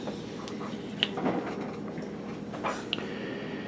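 Spring-loaded solder sucker (desoldering pump) and soldering tools handled over a circuit board while desoldering capacitors: two sharp clicks about two seconds apart among a few softer knocks, over a faint steady hum.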